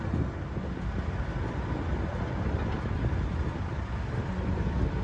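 New Holland combine harvester running steadily while cutting wheat, an even mechanical drone.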